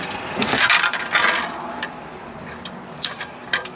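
A white plastic eggcrate grid panel being handled: it scrapes and rattles against the concrete as it is lifted during the first second and a half, then gives a few sharp light clicks as it knocks against the edge of a plastic tub near the end.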